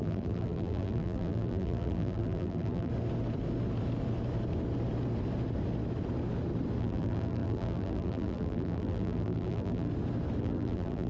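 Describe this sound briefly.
Yamaha Raptor 700R's single-cylinder four-stroke engine running hard at highway speed, with a steady rush of wind and tyre noise on asphalt.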